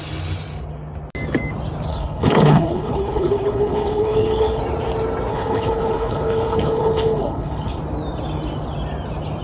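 A loud clunk, then the electric drive motors of a power wheelchair whining steadily for about five seconds as it drives up the ramp into an accessible minivan.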